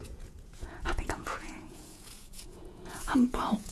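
A woman's soft, close-up whispering voice, with a few faint clicks in the first second or so and a short voiced murmur near the end.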